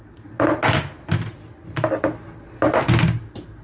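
A dark metal baking tray filled with cake batter knocked down against the worktop, a run of about eight dull thuds, mostly in quick pairs, settling the batter in the tray.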